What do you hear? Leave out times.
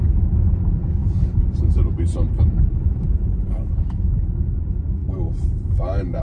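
Steady low road and engine rumble heard inside the cabin of a moving SUV, with a few short, faint bits of voice and light clicks over it.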